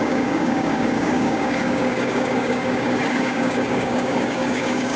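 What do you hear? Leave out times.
Metal lathe machining a steel bolt.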